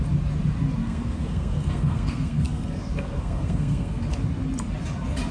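Restaurant room sound: a low steady hum with faint indistinct background voices, and a few light clicks of tableware.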